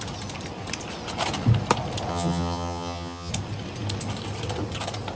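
A person chewing broccoli close to the microphone: scattered crisp crunches and wet mouth clicks, the loudest about one and a half seconds in.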